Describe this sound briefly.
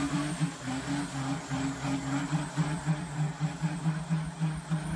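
An old diesel pickup doing a burnout while rolling coal.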